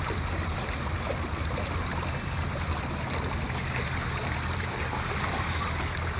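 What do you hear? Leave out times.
Water flowing in an irrigation channel, a steady rush and gurgle that does not change.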